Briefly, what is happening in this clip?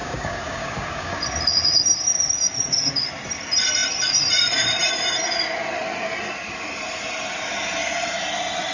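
LNER A4 steam locomotive Sir Nigel Gresley moving slowly at low speed, its running gear giving a steady rumble.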